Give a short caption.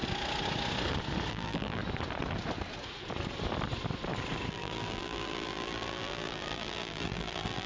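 Racing kart's Honda engine heard onboard at racing speed, its revs climbing along the straights and dropping off into the corners, over a rush of vibration and wind.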